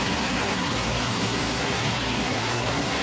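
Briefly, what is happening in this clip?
Steady drone of idling vehicle engines, a constant low hum under an even rushing noise.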